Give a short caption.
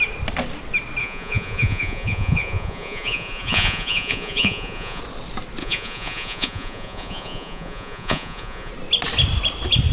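Axe chopping dry branches on the ground.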